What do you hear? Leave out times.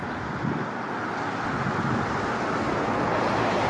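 Boeing 747 freighter's four jet engines running at taxi power as the aircraft rolls past.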